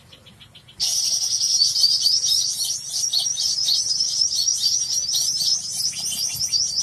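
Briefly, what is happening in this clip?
Bird-lure recording of small songbirds.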